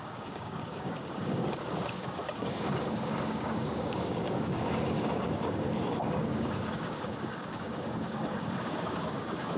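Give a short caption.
A car driving over a rough, sandy gravel dirt road, heard from inside the cabin: a steady rumble of tyres and suspension as the car shakes over the bumps, with wind blowing outside.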